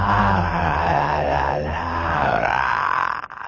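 A man groaning in one long, low, drawn-out voice that breaks off briefly near the end, heard over a video call.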